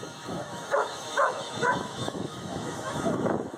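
A dog barking three times in quick succession, about half a second apart, over the chatter of people talking.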